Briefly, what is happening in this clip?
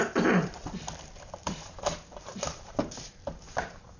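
Panini Prizm football blaster box and its foil card packs being torn open by gloved hands: packaging crinkling and tearing, with scattered sharp snaps of cardboard and wrapper.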